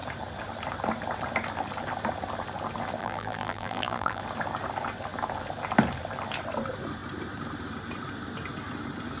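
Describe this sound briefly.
Fish, potato and tomato curry boiling in a metal pot, bubbling with many small pops.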